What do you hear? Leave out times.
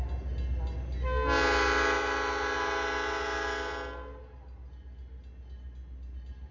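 Train horn blowing.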